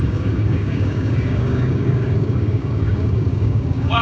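Engines of steel-block Limited Late Model dirt-track race cars running together around the track, heard as a steady low drone.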